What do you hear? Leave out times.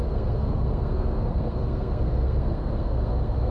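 Jeep Wrangler Rubicon's engine running steadily at low revs, a constant low rumble heard through the hood.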